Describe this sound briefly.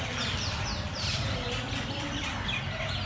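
Birds chirping outdoors, with runs of short, quick, falling chirps, over a steady low background hum.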